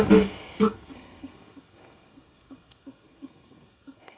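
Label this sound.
washing machine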